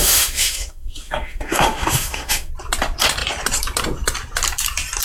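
Soft, irregular clicks and rustles of trading cards and pack wrappers being handled.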